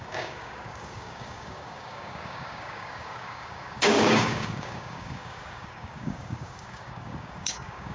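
An H&R Tamer single-shot break-action shotgun fires once about three and a half seconds in, loading number 6 birdshot: a single loud report that rings on for about half a second. Near the end come sharp metallic clicks as the action is broken open.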